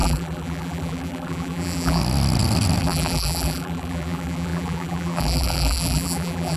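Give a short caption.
A man snoring loudly in deep sleep, lying on his back with his mouth open, his throat and uvula vibrating.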